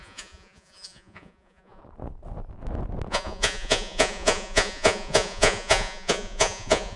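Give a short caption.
Hammer striking the steel bolt and frame bracket of an 80 Series Land Cruiser's rear lower control arm, the arm going in stubbornly.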